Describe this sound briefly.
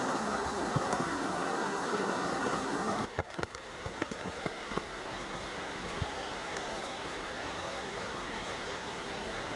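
Rushing water of a mountain stream and waterfall: a steady, loud hiss.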